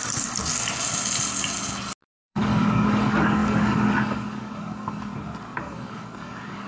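Plantain slices frying in hot oil in a pan, a dense crackling sizzle. After a short break the sound turns to a thick lentil soup being stirred in a metal pot with a spoon, much quieter and fading, with a small knock about five and a half seconds in.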